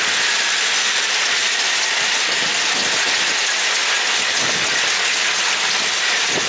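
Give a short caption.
Ride noise from inside an open-sided Tomcar off-road buggy on the move: a loud, dense rattling clatter with many short knocks over a rushing noise.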